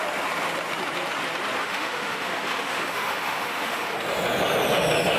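Large-scale model train rolling along its track: a steady rushing clatter of wheels on the rails. The sound gets louder and fuller about four seconds in.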